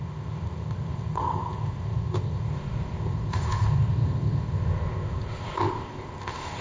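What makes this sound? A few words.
slime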